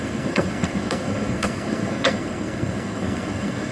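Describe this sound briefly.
Machete blade chopping into a wooden pole.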